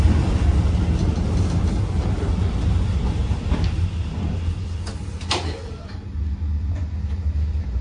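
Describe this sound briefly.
Tram running on its rails, heard from inside the car.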